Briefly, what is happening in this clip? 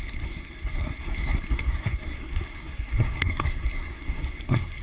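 Ellsworth Evolve mountain bike riding fast down a dirt singletrack.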